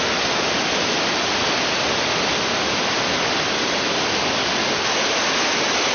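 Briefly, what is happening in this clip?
Waterfall and rapids: water rushing and splashing steadily over boulders into a pool.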